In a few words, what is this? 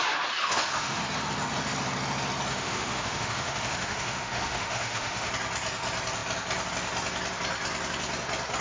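motorcycle engine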